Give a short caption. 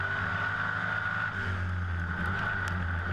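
Dirt-track stock car's V8 engine running hard at racing speed, heard from inside the cockpit, its pitch dipping briefly a few times as it comes off the throttle and back on.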